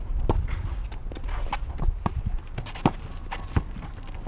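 A basketball bouncing and players' footsteps on a rubber-surfaced outdoor court: a series of irregular sharp thuds, the loudest near the end.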